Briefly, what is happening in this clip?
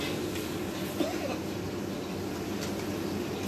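Metal spatula scraping and knocking against a large iron wok as chili paste is stirred and fried, with sharp clanks scattered through, over the steady noise of a gas burner.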